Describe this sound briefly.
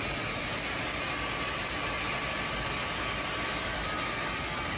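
Tissue-paper converting and packing machinery running on a factory floor.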